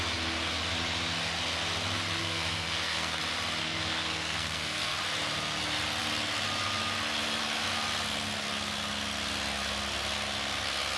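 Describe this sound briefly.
Farmall MTA tractor's four-cylinder engine running steadily under heavy load while pulling a weight-transfer sled, a deep continuous drone with shifting higher tones over it.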